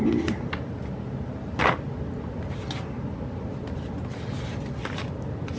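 Hands handling a paper planner and sticker sheets: soft rustling with a few small clicks and taps, one sharper tap about one and a half seconds in.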